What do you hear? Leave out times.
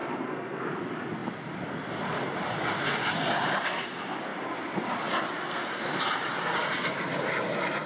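CF-18 Hornet fighter jets taking off, their twin F404 turbofan engines making a loud, steady jet noise.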